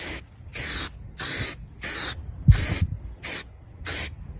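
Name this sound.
spray can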